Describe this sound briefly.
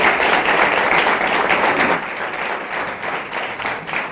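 Audience applauding, a dense patter of many hands clapping.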